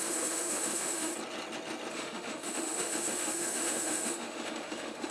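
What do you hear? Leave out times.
Wire brush wheel on a bench grinder running steadily while a zinc-plated bolt is held against it, the bristles scrubbing surface rust off the bolt and its threads with a hissing scrape.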